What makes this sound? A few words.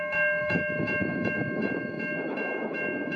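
level crossing bell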